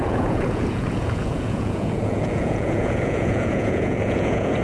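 Steady wind rumble on a GoPro's microphone, with sea water sloshing around the camera at the surface.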